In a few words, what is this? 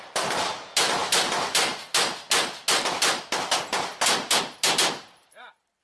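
pistol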